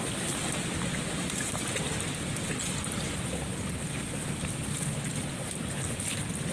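Steady outdoor wind noise rumbling on the microphone, with a few faint light clicks from the wire-mesh crab trap being handled.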